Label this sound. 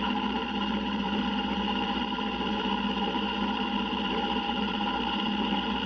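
milling machine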